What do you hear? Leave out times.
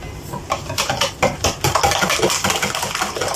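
Hand whisk beating crêpe batter in a bowl.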